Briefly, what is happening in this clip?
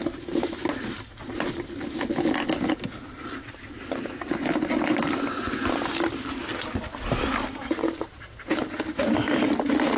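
Hard rat-poison tablets rattling in a plastic bottle as it is shaken, dropping out with light clicks and taps onto soil and wire mesh. The clicks come irregularly.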